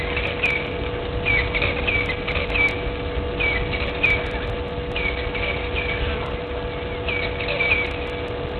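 Egyptian goose goslings peeping: short, high chirps, each dipping slightly in pitch, in quick runs of several with short pauses between, over a faint steady hum.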